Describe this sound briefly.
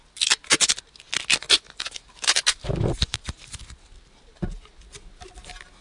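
Hands handling small parts and tape on a rusty metal fuel tank: two bursts of sharp clicks and scrapes.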